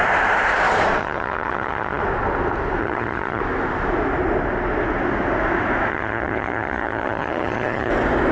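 City street traffic: cars driving past across an intersection, one passing close and loudest about half a second in, then a steady rush of tyre and engine noise.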